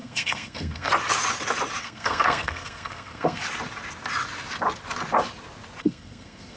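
Soft rustling of paper pages as a new hardcover notebook is opened and its blank pages turned and smoothed down, with a few sharp clicks near the end.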